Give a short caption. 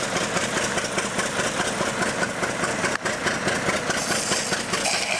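1925 American LaFrance Type 75 fire engine's six-cylinder engine running steadily under load, with a rapid even firing beat as it drives the pump drafting water.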